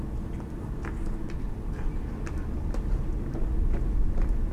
Krekova ulica, Tyrševa ulica, Maribor, Slovenia - corners for one minute
one minute for this corner - krekova ulica and tyrševa ulica
7 August 2012, ~22:00